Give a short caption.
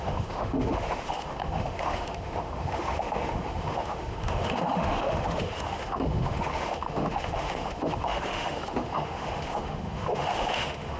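Canoe paddles dipping and splashing in the water as a war canoe is paddled.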